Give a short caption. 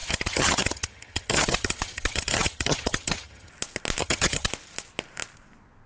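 Lesli Red Vulcano youth-firework fountains spraying with a loud, steady hiss.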